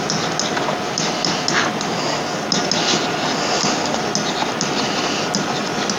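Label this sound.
stylus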